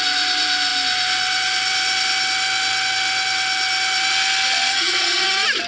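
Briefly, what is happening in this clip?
Opened Seagate 1 TB 7200 RPM hard drive running with its cover off, a loud harsh mechanical screech over a steady whine.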